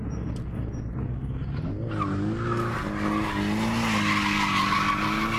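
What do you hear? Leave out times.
Nissan 240SX drifting: steady engine and road noise.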